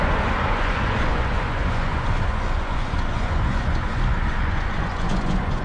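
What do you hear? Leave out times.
Street traffic heard from a moving bicycle.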